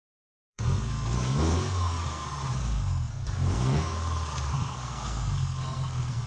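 Subaru engine revving in and out, its pitch climbing twice, cutting in suddenly about a second in.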